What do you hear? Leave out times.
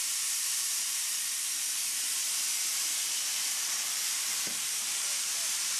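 LBSCR Stroudley Terrier 0-6-0 tank locomotive blowing off steam.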